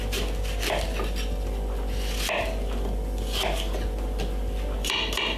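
Kitchen knife cutting a peeled green apple into pieces on a wooden chopping board: three spaced knocks of the blade hitting the board, then a quick run of several cuts near the end.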